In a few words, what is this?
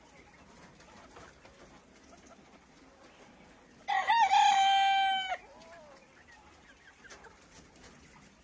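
rooster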